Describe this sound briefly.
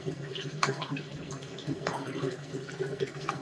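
Steel ladle clinking and scraping against a metal pan while thick taro-leaf mash with fried hilsa pieces is stirred, in many short knocks.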